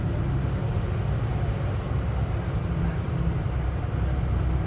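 A TNSTC bus's diesel engine running steadily under way, heard from inside the cabin as a low drone over road and body noise, with a faint steady whine above it.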